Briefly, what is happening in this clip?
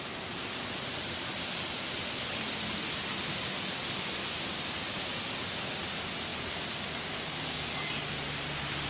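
Muddy river in flood rushing through rapids: a steady, loud noise of fast, churning water.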